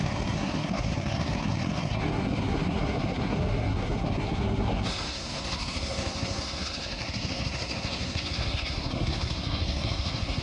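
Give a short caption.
Homemade engine-driven circular sawmill running, its large blade ripping acacia logs lengthwise under a steady engine drone.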